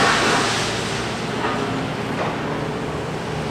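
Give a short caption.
Hitachi Zaxis 490 excavator working on demolition: its diesel engine runs steadily.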